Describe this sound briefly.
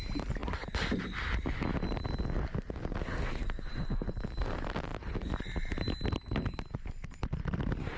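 Sea water sloshing and slapping against an action camera held at the surface, a loud steady low rumble broken by many small knocks.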